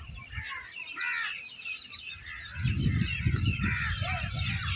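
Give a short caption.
Many birds calling and chirping together in short repeated calls.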